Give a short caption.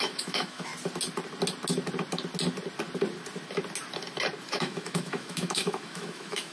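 Stiff maida dough being kneaded by hand in a stainless steel bowl.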